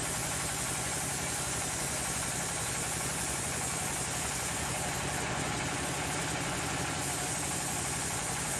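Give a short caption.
Large log band-saw mill running steadily while its blade rips lengthwise through a giant teak log: a constant machine hum under the dense, even rasp of the blade in the wood.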